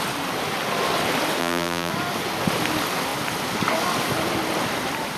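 Steady outdoor rushing of sea surf and wind, with a few faint snatches of distant voices.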